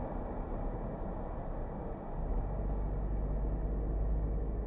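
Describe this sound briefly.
Road and engine noise inside a moving car at highway speed.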